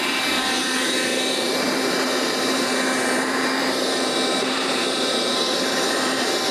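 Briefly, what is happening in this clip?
Cordless stick vacuum cleaner running steadily with a constant motor whine.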